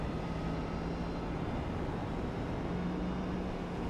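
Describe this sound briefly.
Motorcycle riding at road speed: a steady rush of wind over the microphone with the engine's note underneath, rising and falling a little as the throttle changes.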